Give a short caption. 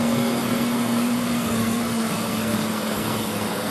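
Super Stock diesel pulling tractor at full power down the track.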